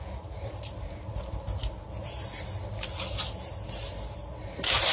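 Hands dusting flour over shaped bread dough on parchment paper: faint scattered taps and rustles, then a louder rustle of the paper near the end.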